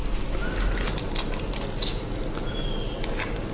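Wet crackling and clicking of a large marinated tiger prawn's shell being twisted and broken by gloved hands at the head.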